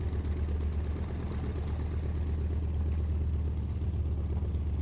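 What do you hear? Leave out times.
The 1943 Beech D17S Staggerwing's nine-cylinder Pratt & Whitney R-985 radial engine runs steadily at low taxiing power, a low rumble that holds an even level throughout.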